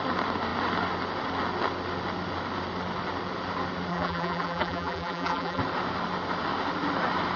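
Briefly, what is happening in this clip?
Sony ICF-M260 portable radio on AM 1242 kHz giving a steady hiss of static, the station barely coming through. Reception is weak because, after the power cut, the broadcaster switched its AM transmission to a distant Tokyo transmitter.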